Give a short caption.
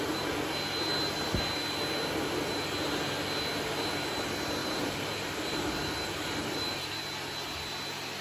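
PHS Ultradry LE automatic warm-air hand dryer running steadily under hands: a loud rush of air with a thin high-pitched whine held over it.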